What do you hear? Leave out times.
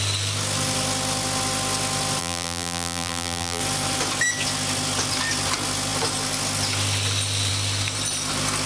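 Automatic pin-button making machine running: a steady mechanical hum.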